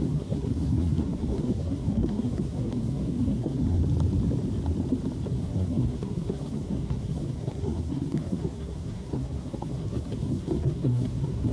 Recorded after the mallard heart beat this must be the sound of 10 ducklings peckiing their way out of the shells. Recorded with the same contact mic fixed under the roof planks and a MixPre 3
West Midlands, England, United Kingdom, 11 April